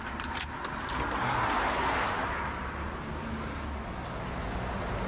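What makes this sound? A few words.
scrap handling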